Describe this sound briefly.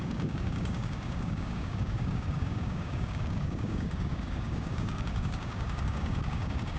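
Steady rumble of wind on the microphone and heavy surf breaking, with an outrigger fishing boat's engine running underneath as the boat pushes through the waves.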